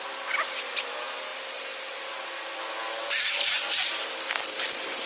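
Jeopace 6-inch cordless mini pruning chainsaw running with a steady thin whine from its electric motor and chain. About three seconds in, the chain bites into wood in a loud rasping burst that lasts just over a second.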